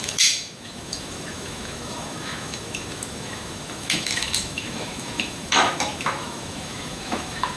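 Scattered soft clicks and short rustles of hair being parted and handled with a slender tool and fingertips during a head massage, with one sharp, much louder click about half a second in.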